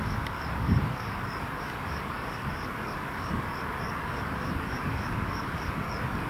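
Electric level-crossing bell (AŽD ZV-02) ringing with an even, high-pitched stroke about three times a second, sounding the warning that a train is approaching.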